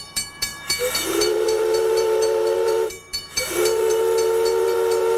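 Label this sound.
steam locomotive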